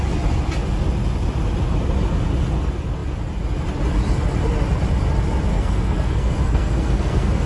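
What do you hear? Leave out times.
Steady low drone of a Mercedes-Benz 1626 NG coach's six-cylinder diesel engine and tyre noise, heard inside the cabin while the bus cruises at speed on the highway.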